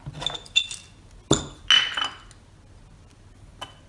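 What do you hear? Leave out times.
Small metal tools and objects being picked up and set down on a workbench: a series of light clicks and clinks, some ringing briefly.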